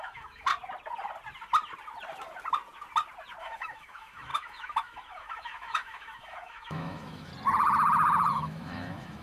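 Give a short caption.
Domestic turkeys gobbling and calling: a string of repeated calls.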